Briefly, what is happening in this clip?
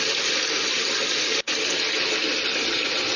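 Semi-automatic top-loading washing machine washing clothes in water, with a steady sound of water splashing and pouring into the tub.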